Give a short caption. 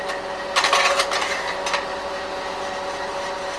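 Slide projector running with a steady motor and fan hum.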